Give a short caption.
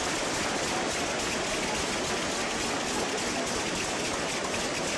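Arena crowd applauding, a dense, steady wash of clapping.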